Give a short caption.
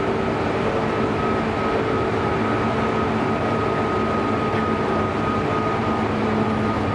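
JR East Chuo Rapid Line electric commuter train running at steady speed, heard from inside the carriage: an even rumble of wheels on rail with a steady whine from the electric drive.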